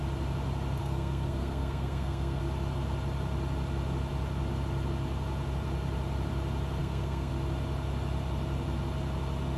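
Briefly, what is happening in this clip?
School bus engine idling steadily, heard from inside the cabin at the driver's seat.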